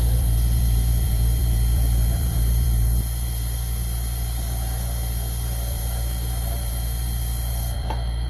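Airbrush spraying paint with a steady high hiss that stops about seven and a half seconds in, followed by a small click. A steady low hum runs underneath.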